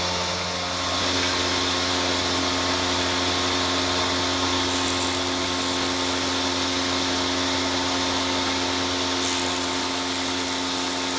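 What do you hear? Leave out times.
Band saw running and cutting through a thick wooden plank, its motor hum steady over a continuous sawing noise.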